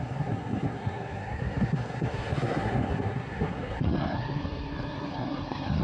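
Street traffic: the engines of passing cars and motorcycles, a steady hum with scattered small knocks.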